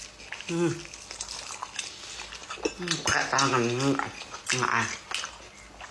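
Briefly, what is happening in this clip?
A person eating with her fingers close to the microphone: soft chewing and many small wet mouth clicks and smacks scattered through.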